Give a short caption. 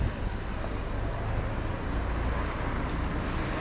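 City street traffic noise, a steady wash of passing vehicles, with wind buffeting the microphone in a low rumble.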